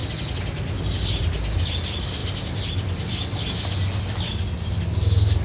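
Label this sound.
songbirds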